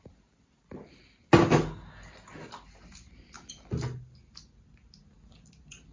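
Glasses and a beer bottle being handled on a table: a sudden heavy thump about one and a half seconds in, a second knock a couple of seconds later, and scattered small clinks and ticks.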